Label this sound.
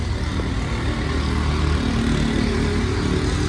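vehicle engine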